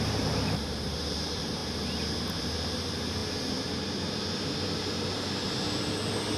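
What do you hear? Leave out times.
Hunter diesel railcar running through a station, engine and wheels on the rails.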